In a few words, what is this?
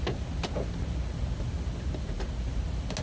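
rain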